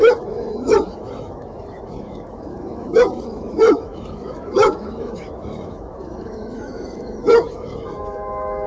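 A dog barking: six short, loud barks at uneven intervals. A steady tone of several pitches comes in near the end.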